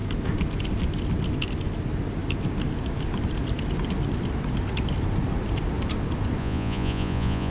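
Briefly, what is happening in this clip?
Steady, fast typing on a mechanical keyboard with stock 68g Outemu Silent Forest tactile silent switches, on a deskmat: dense, soft, damped keystrokes without click. A steady low background hum sits underneath, from the raised microphone gain.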